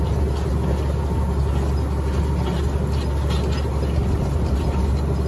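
Farm tractor engine running steadily while towing a double wheel rake through hay: an even low drone.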